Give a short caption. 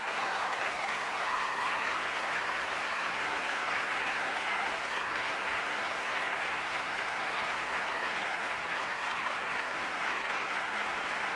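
Large concert-hall audience applauding.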